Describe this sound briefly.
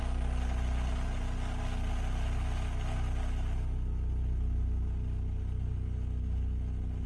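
A steady low droning hum with a hiss of TV static over it.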